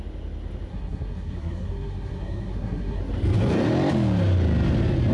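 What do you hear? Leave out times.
Mercedes-AMG C63's twin-turbo V8 free-revving while parked.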